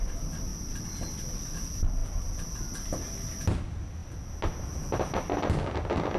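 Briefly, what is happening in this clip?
Aerial fireworks shells bursting.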